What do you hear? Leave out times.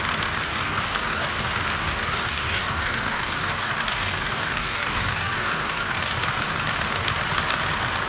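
HO-scale model trains rolling along sectional track: a steady metallic rolling hiss with fine clicking from the wheels.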